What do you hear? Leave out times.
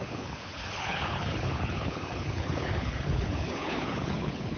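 Street traffic: motorbikes and cars passing on a town road.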